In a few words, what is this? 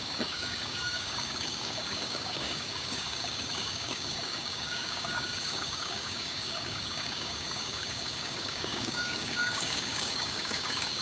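stream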